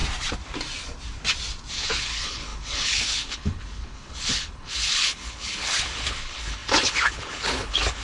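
Soft rubbing and brushing as a hand moves over the rock-and-roll bed's seat back and steel base frame: several swishing strokes with a few light knocks.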